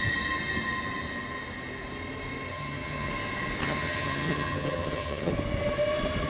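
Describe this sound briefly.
LNER Class 801 Azuma electric train pulling away past the platform.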